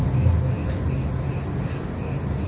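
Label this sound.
cricket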